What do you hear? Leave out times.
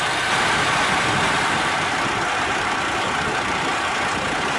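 Diesel engine of an 18-wheeler tractor truck idling steadily.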